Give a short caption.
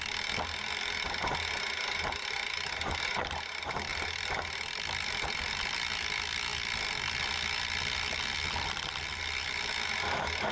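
Mountain bike ridden over dry leaves and dirt, heard from low on the frame: steady tyre noise through the leaves with the chain and frame rattling over bumps.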